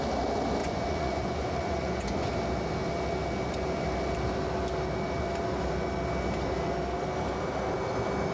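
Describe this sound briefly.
Cessna 208B Grand Caravan's single PT6A turboprop engine and propeller heard inside the cockpit: a steady drone with a thin high whine, and a couple of tones drifting slightly in pitch.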